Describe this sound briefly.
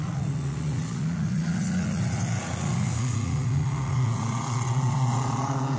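Engines of several demolition derby cars running and revving over a steady low engine drone, with the pitch rising and falling.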